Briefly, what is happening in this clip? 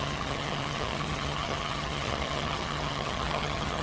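Water pouring over a small weir, a steady, even rush of falling water.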